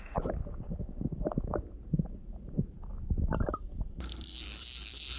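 Muffled underwater sound picked up by an action camera held below the lake surface, with a few dull knocks and clicks. About four seconds in a steady hiss starts suddenly.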